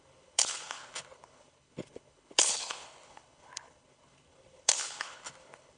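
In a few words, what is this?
pistol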